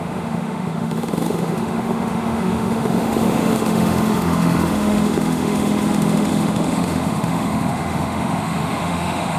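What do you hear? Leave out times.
Old Mitsubishi Fuso diesel truck engine labouring as the loaded truck climbs a steep grade, its note swelling and easing as it comes up and passes.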